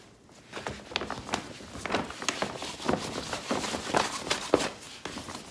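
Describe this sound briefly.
Reusable shopping bags being handled and turned over with gloved hands: irregular fabric rustling and flapping with scattered light taps and thumps, and several louder bursts of rustling.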